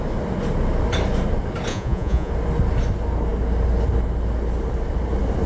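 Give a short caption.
Tokyo Metro 02 series subway car with Toshiba IGBT-VVVF traction equipment running between stations, heard inside the car.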